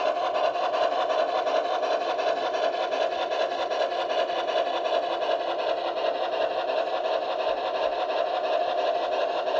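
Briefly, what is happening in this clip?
Bachmann G-scale Two-Truck Climax model steam locomotive running steadily along its track, heard up close from the train: a continuous mechanical running noise of the model and its wheels on the rails.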